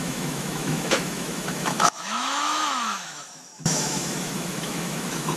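Electric heat gun blowing steadily, used to heat vinyl lure tape onto a metal spoon. Its noise drops out for under two seconds midway, then resumes.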